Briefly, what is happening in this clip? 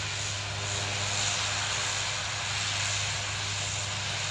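Alenia C-27J Spartan's twin turboprops with six-bladed propellers running with a steady low propeller drone.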